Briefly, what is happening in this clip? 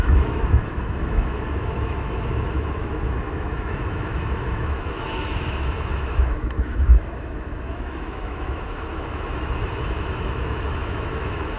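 Steady wind rushing over the microphone of a paraglider in gliding flight.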